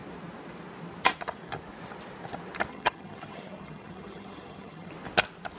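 Riding-lawnmower transaxle with its wheels on a steel stand being handled, giving a few sharp knocks and clicks: a small cluster about a second in, two more near three seconds, and the loudest pair near the end.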